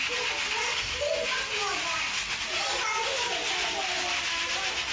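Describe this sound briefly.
Hair twist sponge being rubbed over short curly hair: a steady scratchy rustle throughout, with faint voices in the background.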